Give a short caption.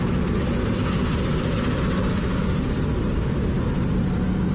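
Heavy diesel engine running steadily with a constant low hum.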